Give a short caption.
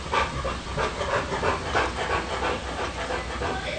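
A bulldog panting: quick, steady breaths, each one a short noisy huff, repeating evenly.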